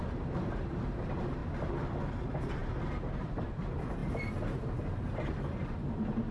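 Passenger coaches and a caboose of a steam-hauled excursion train rolling past close by, a steady rumble with wheels clicking over the rail joints.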